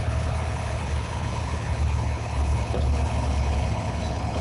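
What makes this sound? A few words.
RC excavator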